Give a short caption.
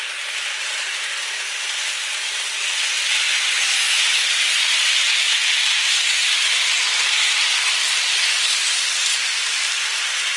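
Märklin model train running on its track.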